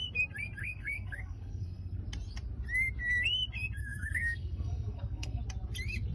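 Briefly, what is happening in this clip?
White-rumped shama singing.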